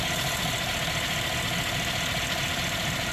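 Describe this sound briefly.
2015 GMC Yukon's V8 engine idling steadily, heard close up with the hood open, warm and running after its cooling system has been refilled and bled.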